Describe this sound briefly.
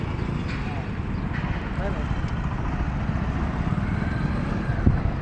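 Roadside street noise: a steady low rumble of traffic and motorcycles.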